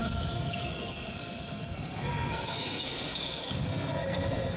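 Basketball game play on a hardwood court: the ball being dribbled and bouncing, with short high-pitched squeaks of sneakers on the floor as the players cut and stop.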